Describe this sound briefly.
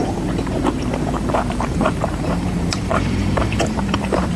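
Close-up mouth sounds of a man eating with his fingers: chewing and biting with many short, sharp smacks.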